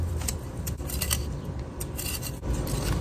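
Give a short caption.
Small metal hand trowel digging and scraping into loose garden soil: a string of short, uneven gritty scrapes, over a steady low rumble.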